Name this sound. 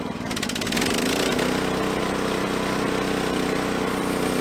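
sawmill engine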